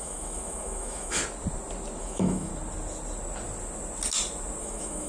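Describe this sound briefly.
Dagger Sting XL folding knife being opened and closed by hand, its blade swinging on bearings and snapping into place with four sharp clicks. The third click carries a duller knock.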